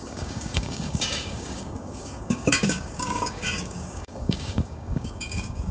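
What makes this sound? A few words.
bird bath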